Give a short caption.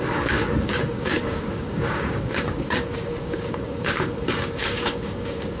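A tarot card deck being shuffled by hand.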